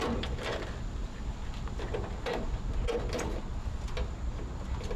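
A handful of sharp metal clicks and knocks from hand tools and wiring against the sheet-metal cabinet of a Goodman air conditioner being stripped for scrap, the loudest at the start and about three seconds in.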